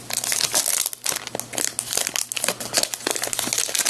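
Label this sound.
foil wrapper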